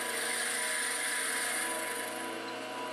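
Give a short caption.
Milling machine running with a steady motor hum as an end mill cuts a flat on a cylindrical graphite EDM electrode.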